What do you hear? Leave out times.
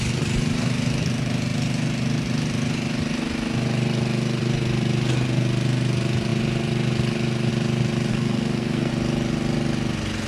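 Small petrol engine of a Loncin 2.3 hp motor hoe (mini tiller) running while tilling between vine rows, its pitch shifting a few times as the load changes.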